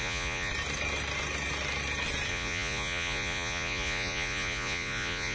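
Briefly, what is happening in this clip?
Truck-mounted DTH water well drilling rig drilling: a steady mechanical din from the down-the-hole air hammer and the compressed air blowing cuttings out of the hole, over a constant low engine hum.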